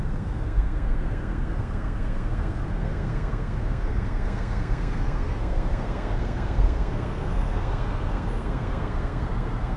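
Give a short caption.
Steady low road rumble of a car driving on snow-covered streets, heard from inside the car: engine and tyre noise with light traffic around it.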